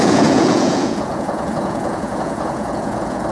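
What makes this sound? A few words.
train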